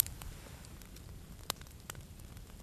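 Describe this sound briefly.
Wood campfire crackling, with sharp scattered pops over a steady low rumble.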